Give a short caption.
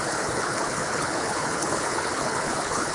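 A steady, even hiss from a cast iron pot steaming over a wood fire.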